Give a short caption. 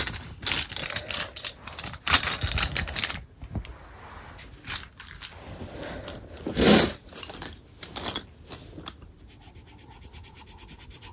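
Colored pencil shading on paper: faint, fast, even scratching strokes.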